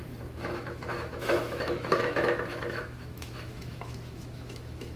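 Metal oil filter being turned by hand onto an engine's oil filter adapter: scraping, rubbing and light clinks of metal, busiest in the first three seconds, then a few small clicks, over a steady low hum.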